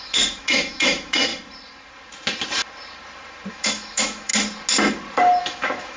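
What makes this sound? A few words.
hammer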